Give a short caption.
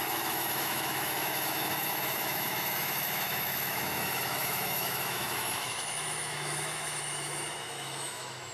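Tatra 815 6x6 trial truck's diesel engine working hard under load, its pitch shifting with the throttle.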